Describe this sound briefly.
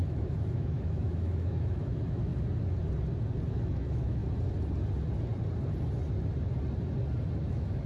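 Steady low roar in the cabin of an Embraer E190 airliner, from its two GE CF34-10E turbofan engines and the rushing air, with a faint steady hum above it.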